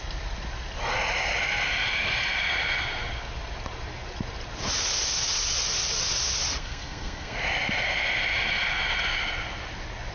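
A person's slow, deep breathing during yoga cow-cat breaths: long breaths in and out that alternate, each lasting two to three seconds. Two soft taps come about halfway through and again later.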